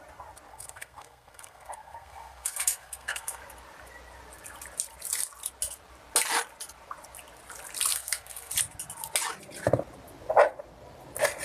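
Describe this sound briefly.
Egg noodles boiling in a wok of water and being stirred with metal tongs: bubbling, sloshing water.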